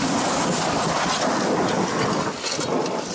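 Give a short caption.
PVC inflatable boat hull dragging and scraping over the wet, muddy shore and sliding into shallow water as it is pushed off, in two long pushes with a short pause between.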